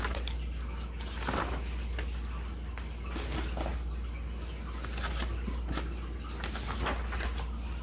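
Paper rustling in short, irregular bursts as a stack of printed recipe sheets is leafed through, over a steady low hum.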